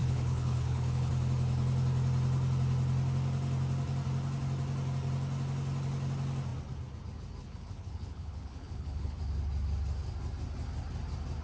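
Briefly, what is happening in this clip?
1976 Volkswagen Type 1 Beetle's air-cooled flat-four engine idling steadily.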